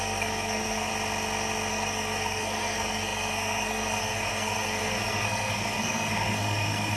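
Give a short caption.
Tankless onboard air compressor running steadily, filling Air Lift LoadLifter 5000 helper air bags under a heavy trailer load.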